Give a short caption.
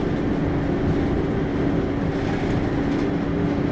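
Diesel engine of a Hino QDG-KV290N1 city bus running with a steady drone.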